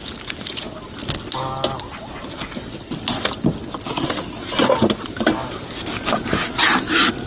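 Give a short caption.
A large kitchen knife cutting raw meat on a wooden board.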